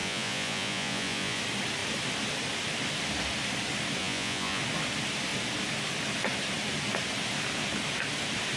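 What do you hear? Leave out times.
Steady hiss of rain.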